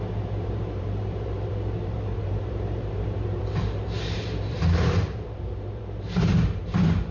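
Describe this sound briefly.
A steady low hum throughout.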